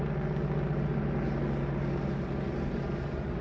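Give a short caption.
Air-ambulance helicopter flying past and coming in low.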